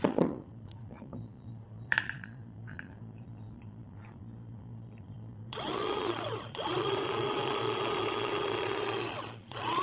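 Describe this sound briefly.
Small cordless electric food chopper's motor whirring in short pulses, its pitch rising as it spins up and falling as it stops, several times over.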